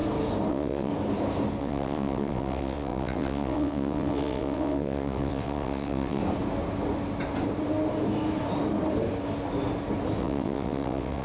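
Interior noise of a moving Singapore MRT train: a steady rumble of the wheels on the rails. Over it run humming tones from the electric traction drive, which change about four and a half seconds in and again near the end, with occasional clicks from the running gear.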